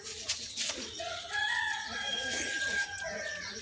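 A rooster crowing once, faint, one long call of about two seconds starting a little over a second in. A couple of faint clicks come just before it.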